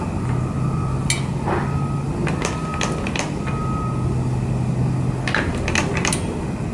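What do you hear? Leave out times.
Irregular small metallic clicks and ticks from a circular sock machine's latch needles as yarn is laid into the needle hooks by hand and the crank is turned a little at a time. A faint steady low hum runs underneath.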